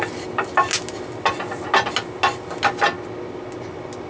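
Wooden spatula scraping across an oiled non-stick frying pan, about ten short strokes in quick succession that stop about three seconds in.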